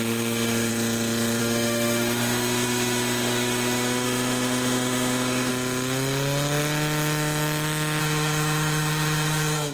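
Portable fire pump's engine running at high revs while pumping water out through the attack hoses. Its pitch steps up slightly about two-thirds through, then falls sharply as it is throttled back just before the end.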